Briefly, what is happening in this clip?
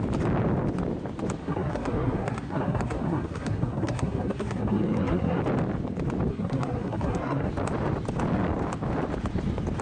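Event horse's hoofbeats galloping on turf across a cross-country course, a fast, unbroken run of strides, heard from the rider's helmet-camera microphone.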